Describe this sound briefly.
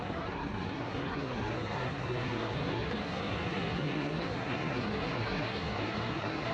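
Diesel bus engine running as a school bus drives past close by.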